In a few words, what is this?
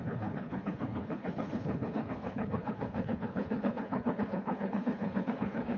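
steam train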